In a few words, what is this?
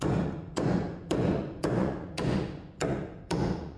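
hammer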